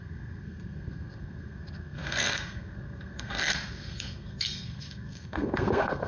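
Pencil scratching a line across a pressure-treated 2x4 along a metal speed square, in two short strokes about two and three seconds in. Near the end comes a louder rustle and knock as the tools and board are handled.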